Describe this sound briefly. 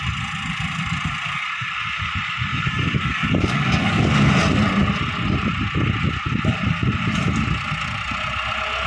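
Farm tractor's diesel engine running under load as it pulls a seed drill sowing cotton. The engine grows louder and steadier as the tractor comes close.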